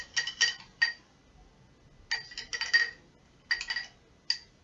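Paintbrush clinking against a glass jar: about a dozen light, ringing clinks in small clusters.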